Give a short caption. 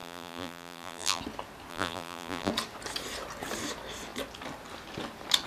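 A person chewing and biting food close to the microphone, with irregular crunches and sharp mouth clicks.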